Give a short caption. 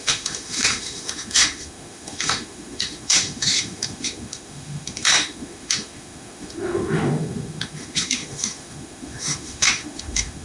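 Pink plastic toy makeup compact being handled on a table: scattered small clicks and taps of plastic, coming in clusters.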